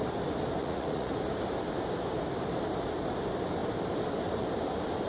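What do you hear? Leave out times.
Steady rushing of a shallow creek flowing over a rocky riffle.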